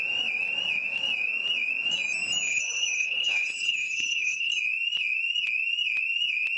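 Scorpio SR-i900 motorcycle alarm siren going off: one high tone in quick repeated rising sweeps, about two and a half a second, with a few higher beeps mixed in around the middle. It has been triggered by starting the armed bike, and it stops right at the end.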